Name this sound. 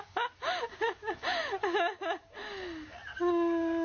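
laughter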